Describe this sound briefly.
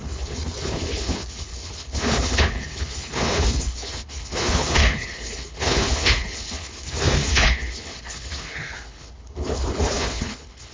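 Heavy steel chains hanging from a loaded barbell jangle and clank as they lift off and pile back onto the floor with each fast rep of a decline bench press.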